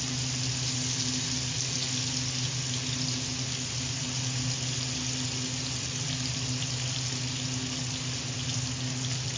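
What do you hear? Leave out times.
Flour-dusted tilapia fillets sizzling steadily in hot vegetable oil as they are laid into a large frying pan and pressed down, over a steady low hum.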